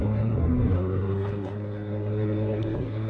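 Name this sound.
scooter engine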